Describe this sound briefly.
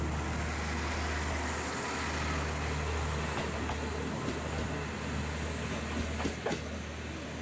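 JR Hokkaido KiHa 54 diesel railcar pulling away.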